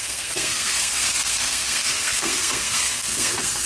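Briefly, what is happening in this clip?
Shredded chicken filling with hearts of palm sizzling as it is sautéed in a pot, stirred with a wooden spoon that scrapes against the pot now and then.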